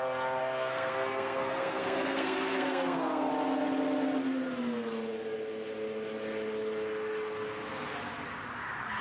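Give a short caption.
BMW cars driven hard past the microphone one after another, their engines revving: the engine note falls and rises several times as they brake, shift and accelerate.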